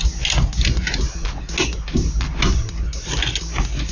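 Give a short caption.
Plastic wire-harness connectors being unlatched and pulled from their sockets: an irregular run of sharp plastic clicks and wire rattles.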